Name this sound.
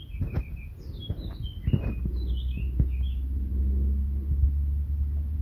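bird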